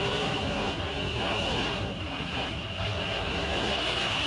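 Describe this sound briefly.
Wind-driven heavy rain from a severe thunderstorm beating on a fifth-wheel camper, heard from inside.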